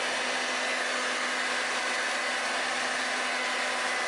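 Electric hand mixer running steadily at an even speed, its wire beaters whipping egg white and icing sugar into royal icing.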